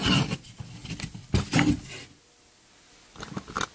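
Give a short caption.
Wooden poles of a rope-lashed tripod knocking and scraping as its three legs are spread and it is stood up.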